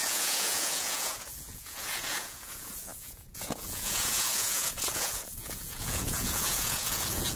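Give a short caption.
Skis hissing and scraping over packed snow on a downhill run, with wind rumbling on the microphone.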